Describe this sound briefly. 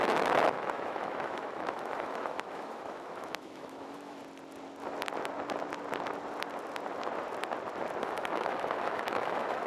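Wind buffeting the microphone of a camera on a dirt bike riding a gravel road, in uneven gusty rushes with crackly spikes.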